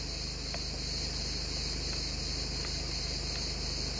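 Van engine idling steadily, with a high, steady chirring of crickets over it and three faint clicks of steering-wheel menu buttons.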